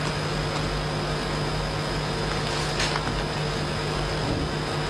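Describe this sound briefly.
Steady hum with an even hiss, unchanging throughout.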